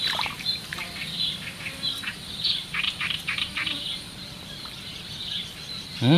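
Swamp ambience: insects and small birds calling, with many short high chirps. Near the end comes one brief, louder, voice-like call that rises and falls in pitch.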